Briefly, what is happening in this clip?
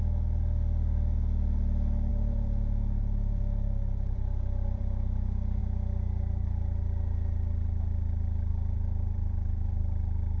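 The 2015 Mercedes CLA45 AMG's turbocharged 2.0-litre four-cylinder is idling through the stock exhaust, still warming up after a cold start.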